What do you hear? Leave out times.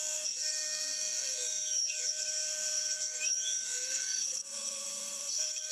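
G0704 CNC milling machine running a chamfer-mill pass on an aluminium bracket.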